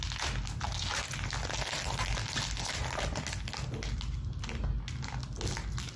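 Foil wrapper of a Pokémon trading card booster pack crinkling as it is torn open by hand, with irregular sharp crackles that are thickest in the first few seconds and thin out as the cards come out.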